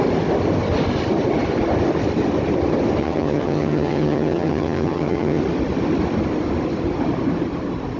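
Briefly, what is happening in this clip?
Berlin U-Bahn train running into the underground station past the platform, its wheels and running gear rumbling on the track.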